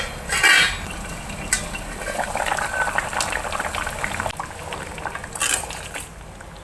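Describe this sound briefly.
Coconut and potato curry simmering in a steel pan, with a steel ladle clinking against the pan several times as it is stirred.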